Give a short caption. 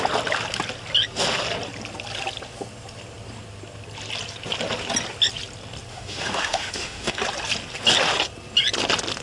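African elephants drinking at a waterhole.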